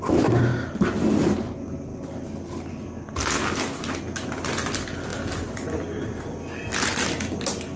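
Handling noises of a laptop being moved and set down on a desk: a few sharp knocks and light clicks spread through, with soft rustling between them.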